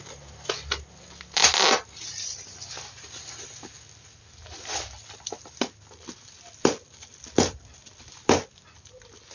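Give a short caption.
Black plastic parcel wrapping and packing tape being torn and crinkled by hand, as scattered crackles and short rips.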